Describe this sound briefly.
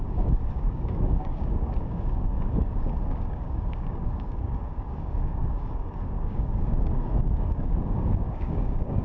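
Steady wind rumble on a chest-mounted action camera's microphone while cycling along a paved road.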